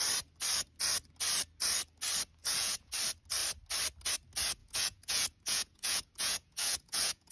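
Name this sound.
spray gun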